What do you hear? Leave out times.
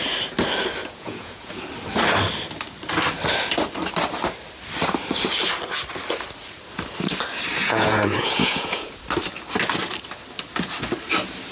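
Cardboard and packing material rustling and crinkling in scattered bursts as boxed model airliners are lifted out of a shipping box.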